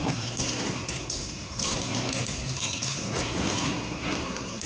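Scattered light taps and knocks with some rustling, over a steady low hum.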